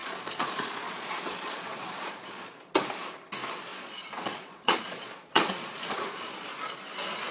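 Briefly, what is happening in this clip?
Metal scoops scraping and clinking against a stainless steel tray as popcorn is tossed and stirred, with the dry rustle of the popcorn; the clatter is irregular.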